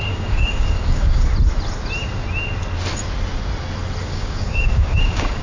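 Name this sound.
bird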